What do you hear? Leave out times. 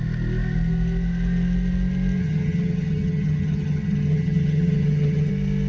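Kawasaki Ninja 300's parallel-twin engine pulling away and shifting up through the gears.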